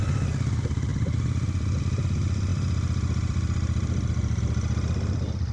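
Royal Enfield Interceptor 650's parallel-twin engine running steadily at cruising speed, heard from the rider's seat, over a steady rush of noise.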